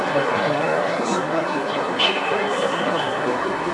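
Outdoor ambience: a steady hiss with a faint murmur of distant voices and a few short high-pitched notes around the middle.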